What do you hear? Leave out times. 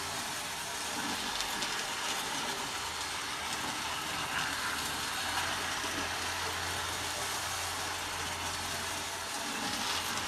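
Small electric toy train running round a plastic track.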